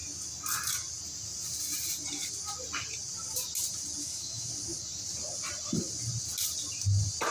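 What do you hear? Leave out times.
A steady high chirring of insects in the background, with scattered sharp clicks and knocks from a knife and hands working ingredients on a work surface.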